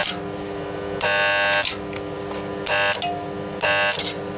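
MIG welder arc buzzing in short stop-start bursts, four in all, each under a second, over a steady hum from the welder. The arc keeps breaking off because the steel is too rusty to weld.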